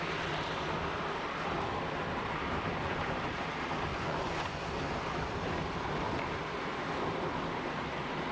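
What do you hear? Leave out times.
Car driving at a steady speed, heard from inside the cabin: an even, unbroken drone of engine and road noise.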